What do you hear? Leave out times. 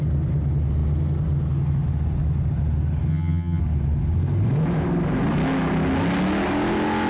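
Ford Shelby GT500's supercharged V8 idling steadily.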